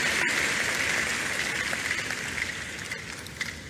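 A congregation's applause in a large hall, dying away steadily to quiet.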